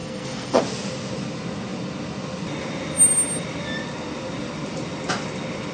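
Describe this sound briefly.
Steady rumble of bakery machinery, with scattered sharp metal clanks and knocks from baking trays and the open deck oven.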